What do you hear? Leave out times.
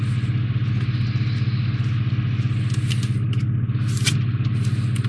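Light clicks and scrapes of plastic model-kit parts being fitted together and small screws driven in by hand.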